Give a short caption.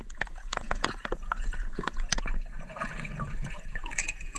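Muffled underwater gurgling and bubbling of water picked up by a submerged camera, with a few scattered sharp knocks and clicks.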